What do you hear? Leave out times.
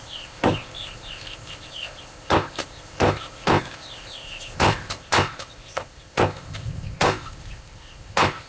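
Meat cleaver chopping a whole duck into pieces on a wooden chopping board.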